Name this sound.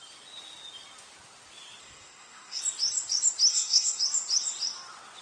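animal calls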